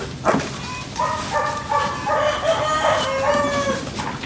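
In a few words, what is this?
animal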